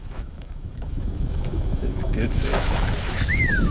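Low rumbling wind noise on the microphone, growing stronger after the first second, with one short whistle falling in pitch near the end.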